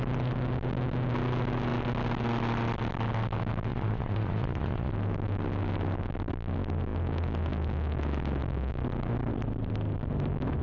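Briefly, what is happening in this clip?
Honda CRX with a swapped-in B18C 1.8-litre DOHC VTEC four-cylinder, heard loud from inside the cabin while driving. The engine note holds steady for a long stretch.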